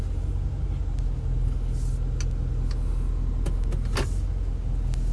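2017 Ford F-250's 6.7 L Power Stroke diesel V8 driving, heard from inside the cab as a steady low rumble of engine and road noise. A few light clicks sound over it, the sharpest about four seconds in.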